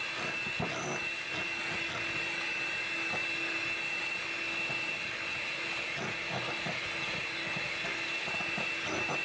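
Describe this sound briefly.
Electric hand mixer running steadily at speed, its beaters whipping egg whites and sugar in a mixing bowl, with a constant high whine from the motor.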